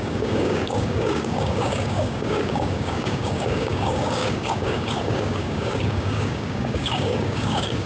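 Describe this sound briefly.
Close-miked biting and chewing of flaky freezer frost: crisp, irregular crunches.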